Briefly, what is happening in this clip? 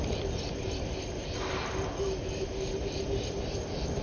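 Crickets trilling steadily in the bush, a high continuous pulsing chirr, over a low steady rumble.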